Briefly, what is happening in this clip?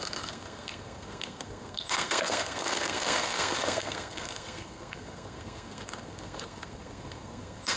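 Paper packaging crinkling and rustling in short spells as fingers work at a small sample packet, trying to open it, with a few sharp clicks and snaps.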